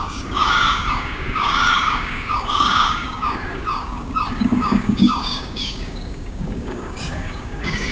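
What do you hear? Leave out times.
An animal calling over and over, about a dozen calls in a row, each a short call with a clear pitch.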